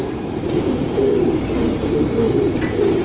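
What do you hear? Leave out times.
Domestic pigeons cooing, with repeated low coos overlapping one another.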